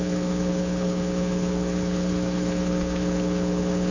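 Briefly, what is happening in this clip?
Steady electrical mains hum: a low buzz made of several even, unchanging tones.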